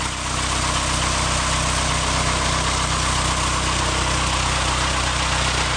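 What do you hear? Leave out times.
Single-engine propeller airplane's piston engine running at taxi power as the plane rolls past and away.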